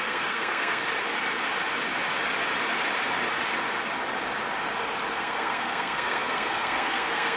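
Steady city street traffic noise, with a van driving past close by near the end.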